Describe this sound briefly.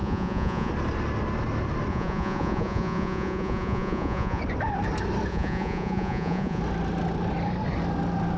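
Go-kart engine heard onboard, running hard.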